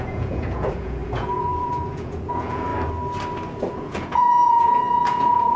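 A hydraulic elevator car settles at a floor with a low rumble and a few clicks, then its doors slide open with a knock about three and a half seconds in. A steady high tone sounds through much of it and becomes much louder and buzzier for about two seconds near the end.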